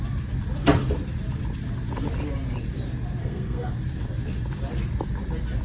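Store background sound: a steady low hum, with one short, sharp sound about a second in.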